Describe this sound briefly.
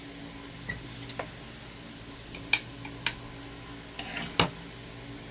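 A handful of sharp plastic clicks from the camping lantern being handled and its mode button pressed.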